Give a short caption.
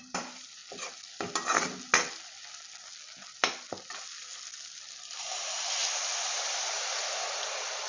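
A metal spatula scrapes and stirs thick masala paste frying in a kadai.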